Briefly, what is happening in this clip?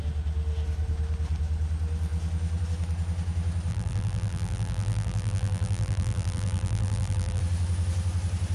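Freight train of open-top hopper cars rolling past at close range: a steady heavy rumble with a fast, even clatter of wheels on the rails.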